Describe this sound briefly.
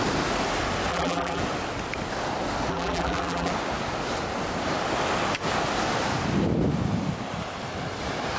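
Ocean surf breaking and washing up the beach, a dense rushing wash that swells and ebbs with each wave, with wind buffeting the microphone.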